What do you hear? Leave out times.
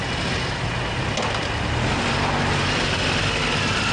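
Cruiser motorcycle V-twin engines (a Honda VT1300CX and a Yamaha DragStar).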